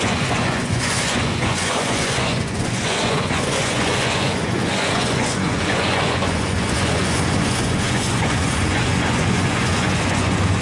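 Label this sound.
freight train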